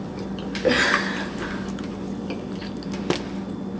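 Someone chewing a mouthful of frosted cake, with two short sharp utensil clicks near the end, over a steady low hum.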